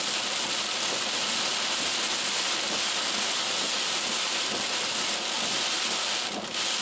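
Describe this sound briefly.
Torrential rain pelting a car's windshield and roof, a steady dense hiss heard from inside the moving car.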